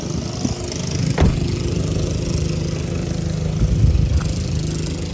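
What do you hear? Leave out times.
An engine idling steadily.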